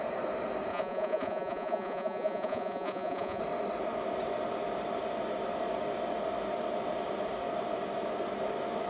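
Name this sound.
spindle motor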